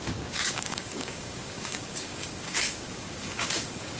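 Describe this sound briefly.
Cats eating soupy rehydrated cat food from a bowl: a few faint, irregular wet clicks of lapping and licking.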